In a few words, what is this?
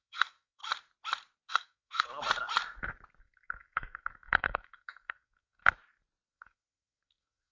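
footsteps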